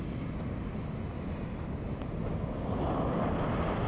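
Ocean surf washing up the beach, with a wave breaking and getting louder about three seconds in. Wind is rumbling on the microphone.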